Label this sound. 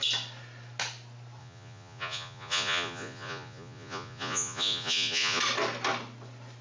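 hand tools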